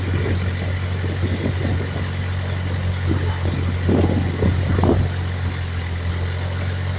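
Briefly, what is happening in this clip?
Small motorboat's engine running steadily at cruising speed, a low, even drone.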